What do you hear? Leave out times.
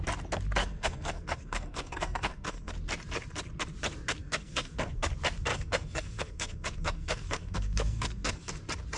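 Wet cement being packed into a pot around a wooden post: two spells of scraping and pouring.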